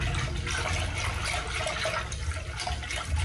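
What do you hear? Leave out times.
Silicone-coated whisk beating a wet flour batter in a glass bowl.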